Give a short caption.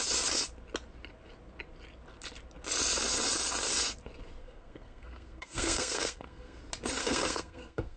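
A person slurping cold spicy mixed noodles (bibim-myeon) into the mouth with chopsticks: five loud slurps.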